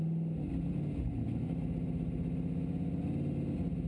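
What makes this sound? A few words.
race car engine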